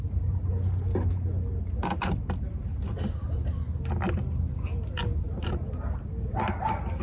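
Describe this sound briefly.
Scattered light clicks and knocks of a marine compass being worked by hand into its mount in a wooden bulkhead, over a steady low hum.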